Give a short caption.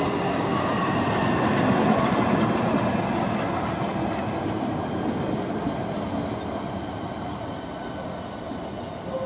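Southeastern Class 465 Networker electric train running along the platform: a sustained rumble of wheels on rail with faint whining tones that slowly fall in pitch.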